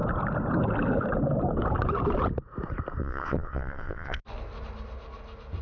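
Pool water splashing and gurgling, loud and rough, breaking off abruptly about two and a half and about four and a half seconds in.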